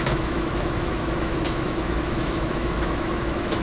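Steady low room hum with a faint tone in it, broken by a few light clicks and knocks from someone moving about the room.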